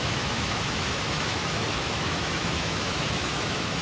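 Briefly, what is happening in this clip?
Water gushing steadily through the open sluices of wooden canal lock gates and splashing into the lock chamber: the lock is being filled.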